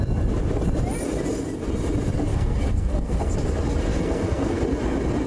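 Tri-Rail commuter train's coaches rolling past close by: a steady loud rumble of wheels on rail with scattered clicks as the wheels cross rail joints.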